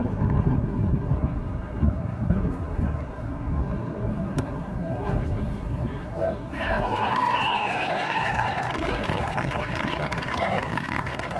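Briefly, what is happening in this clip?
Low wind rumble on the microphone.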